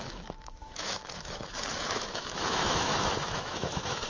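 A plastic bag rustling and crinkling as it is handled and shaken, tipping a catch of perch out onto the snow.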